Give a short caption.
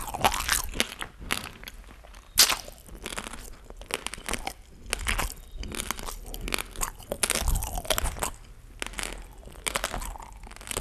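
Close-miked chewing of dry raw basmati rice: a dense, continuous crackle of hard grains being crunched between the teeth.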